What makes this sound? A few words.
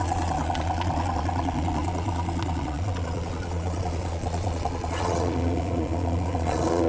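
truck engine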